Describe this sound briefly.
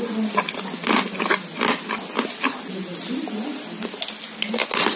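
Close-up eating sounds from a chocolate-cream-filled pastry: wet chewing and lip smacks broken by sharp crunchy bites.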